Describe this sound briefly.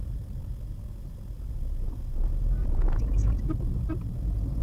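Low, steady rumble of a Maruti Suzuki WagonR driving slowly along a rough road, heard from inside the cabin.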